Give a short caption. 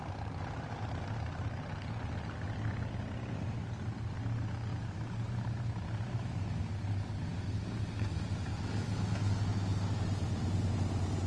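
A procession of cruiser motorcycles riding past, a continuous low engine rumble.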